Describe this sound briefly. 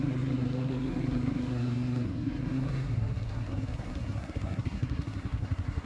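ATV (quad bike) engine running at steady revs.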